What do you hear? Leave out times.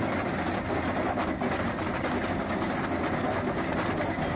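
Excavator-mounted trencher attachment on a Hyundai 480 cutting through rocky ground.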